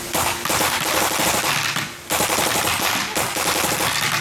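Proto SLG paintball marker firing in semi-automatic with its stock trigger: fast strings of shots as the trigger is pulled rapidly, in three runs of about a second each with short pauses between.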